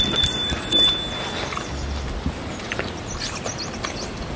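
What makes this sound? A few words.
calf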